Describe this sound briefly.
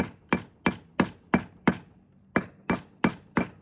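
Steel hammer driving a nail through a roof rake tile.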